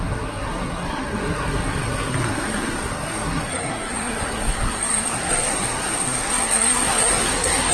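Street ambience with the steady rumble of motor traffic. A thin high-pitched whine comes and goes from about three and a half seconds in, and there is a brief knock about four and a half seconds in.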